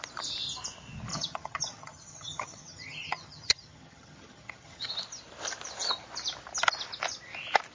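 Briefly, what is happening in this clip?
Birds chirping and whistling, with scattered sharp clicks and a dull knock as hands work the controls on a cold Stihl MS 382 chainsaw, setting it for a choke start.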